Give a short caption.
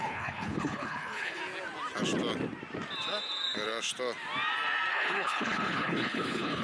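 Voices of players shouting and calling out on a football pitch.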